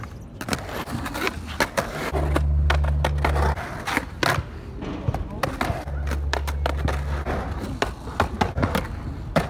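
Skateboard riding in a concrete bowl: wheels rolling on concrete, with many sharp clacks as the board and trucks strike the coping at the lip. Two stretches of low rumble, each over a second long, come about two and a half and six seconds in.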